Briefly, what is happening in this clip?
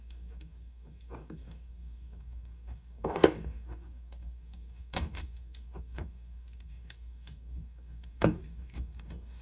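Scattered small clicks, taps and scrapes of metal and plastic parts being handled on an oscillating multitool as its carbon brush, brush spring and brush wire are worked with small hand tools. A few knocks are sharper.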